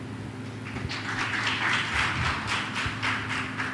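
Audience applauding briefly: a patter of many hand claps that starts about a second in and stops just before the end.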